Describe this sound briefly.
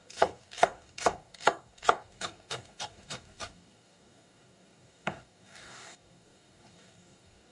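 A kitchen knife chopping on a wooden cutting board.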